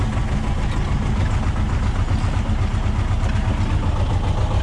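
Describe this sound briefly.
Tractor engine running steadily as it pulls a potato ridger through the rows, heard from inside the cab.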